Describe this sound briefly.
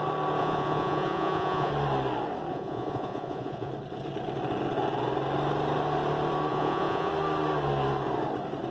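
Ryobi BP42 backpack blower's two-stroke engine and fan running on choke, with both carburetor mixture screws set 1.5 turns out.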